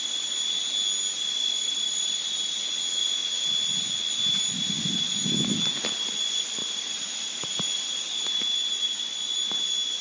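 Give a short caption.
Tropical forest insect chorus: a steady, shrill, high-pitched drone that holds one pitch throughout.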